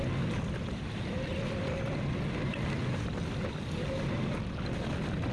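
Car driving along a paved road, heard from inside the cabin: a steady engine and tyre rumble with a faint wavering engine tone and some wind on the microphone.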